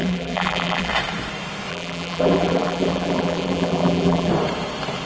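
Rain pattering on a car windscreen during a thunderstorm. About two and a half seconds in, a loud thunderclap breaks and rumbles on.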